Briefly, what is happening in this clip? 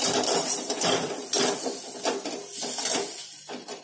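Metal spatula scraping and knocking against a steel kadhai while stirring and mashing a boiled-potato filling, in quick repeated strokes.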